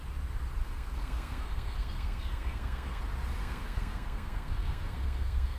project: klang raum garten/ sound in public spaces - in & outdoor nearfield recordings
stadtgarten, vorderer hauptweg, 22 April 2008